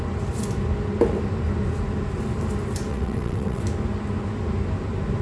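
Bonsai scissors cutting into the soft, fleshy base of an adenium (desert rose) trunk: a few faint snips and crunches, with one sharper click about a second in, over a steady low hum.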